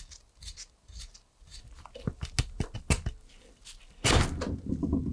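Rusted Zippo lighter worked by hand: light scratching, then a few sharp metal clicks, then a loud snap about four seconds in as the seized insert breaks free, followed by a gritty scrape of rusty metal sliding out of the case.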